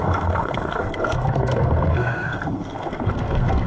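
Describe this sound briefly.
Underwater sound of a scuba diver breathing through a regulator.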